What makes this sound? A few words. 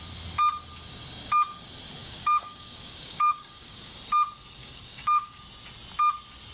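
scissor lift alarm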